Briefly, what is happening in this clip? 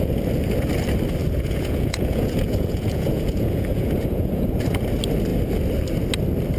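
Wind rushing over the microphone and tyres rumbling on a hard-packed dirt trail as a downhill mountain bike rides at speed, with scattered clicks and knocks from the bike rattling over the bumps.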